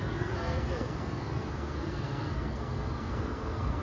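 Steady street traffic noise from motorbikes and tuk-tuks on a wet road, with faint voices in the first second.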